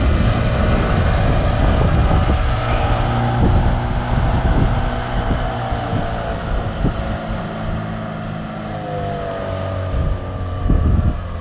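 Small outboard motor on an aluminium fishing boat running under way, a steady engine drone that fades somewhat past the middle. Wind is buffeting the microphone.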